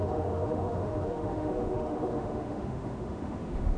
Otsego County Park, County Park Road, Gaylord, MN, USA - Elk River Train
recorded using a Zoom H1
16 February 2013